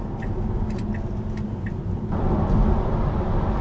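Road and tyre noise inside the cabin of a moving Tesla Model 3 Performance, an electric car with no engine note, with a few faint ticks. The noise grows louder a little past halfway.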